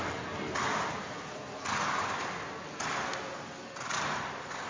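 Horse cantering on arena sand: soft, rhythmic hoofbeats with a scuffing whoosh, about one stride a second.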